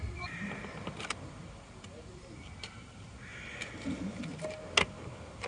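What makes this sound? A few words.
tweezers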